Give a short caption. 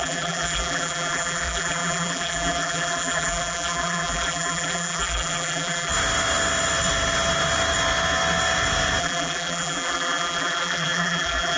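CNC vertical mill's spindle running steadily with a whine made of several constant tones while an end mill takes a finish pass, stepping back and forth along the radius of a bearing housing.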